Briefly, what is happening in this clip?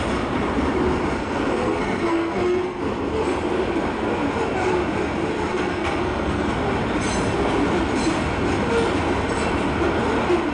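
Freight train cars rolling past close by: a steady, loud rumble and rattle of wheels on rail, with sharp clicks of wheels over the rail joints, more frequent in the later part.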